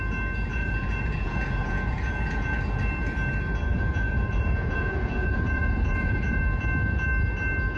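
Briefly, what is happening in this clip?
Freight train of welded-rail flatcars rolling slowly through a grade crossing.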